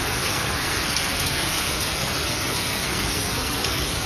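Steady rain falling on a garden walkway and shrubs, with water running off the roof edge.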